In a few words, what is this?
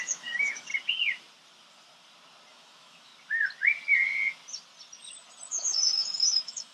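bird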